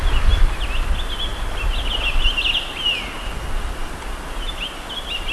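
Wind buffeting the microphone as a low rumble, with small birds chirping rapidly, busiest about one and a half seconds in and again near the end.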